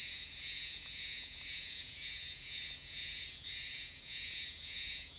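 A loud, shrill chorus of summer cicadas (cırcır böceği) singing all at once, pulsing a little under twice a second.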